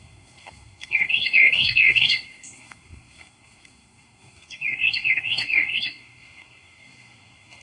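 A songbird singing two phrases, each of four quick repeated swooping notes, about half a second in and again about four and a half seconds in.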